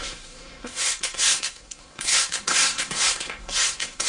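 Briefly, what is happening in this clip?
Close-miked hair on a mannequin head being worked with a hairdressing tool.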